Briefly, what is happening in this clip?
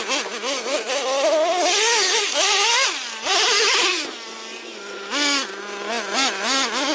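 Traxxas T-Maxx's modified 3.3 nitro engine with a drilled-out resonator pipe.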